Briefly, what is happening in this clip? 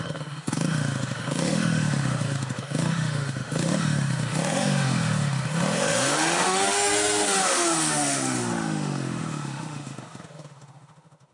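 Motorcycle exhausts revved for a sound test.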